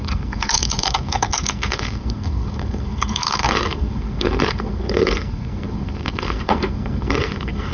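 A crisp tortilla chip being bitten and chewed: a quick run of loud crunches in the first couple of seconds, then scattered softer crunches as the chewing goes on.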